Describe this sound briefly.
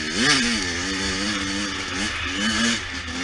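A 100 cc dirt bike engine being ridden hard, its pitch rising and falling over and over with each twist of the throttle and change of gear.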